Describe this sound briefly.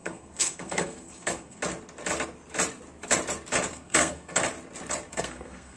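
Clicks and taps from work on a computer cabinet.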